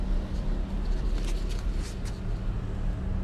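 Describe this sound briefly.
A steady low rumble.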